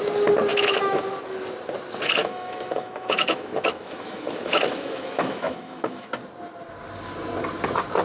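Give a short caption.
Handling noise at a workbench: a series of sharp clicks and knocks as a cordless drill and a plastic router jig are picked up, fitted and set down.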